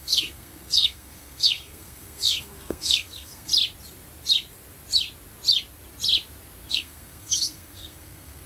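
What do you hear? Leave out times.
House sparrow chirping.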